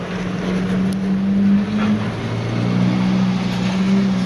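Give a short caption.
Industrial scrap-metal shredder and heavy yard machinery working.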